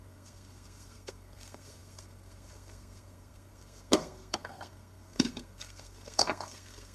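Silicone spatula knocking and scraping against a stainless steel mixing bowl while whipped egg whites are folded into almond-flour batter. Quiet at first, then several sharp knocks in the second half.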